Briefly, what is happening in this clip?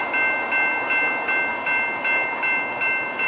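Norfolk Southern freight cars (tank cars and covered hoppers) rolling past over the rails with a steady clatter that fades as the train moves away.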